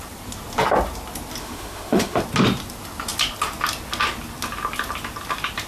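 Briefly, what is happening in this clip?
Knocks and clatter of gear being put down and picked up on a workbench.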